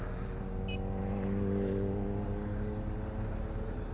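A line of motorcycles riding past one after another, engines running. The nearest bike's engine note rises a little and is loudest about two seconds in.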